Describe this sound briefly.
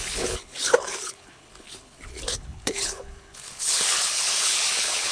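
Spice paste frying in oil in a metal karai, a spatula scraping and stirring it through the sizzle.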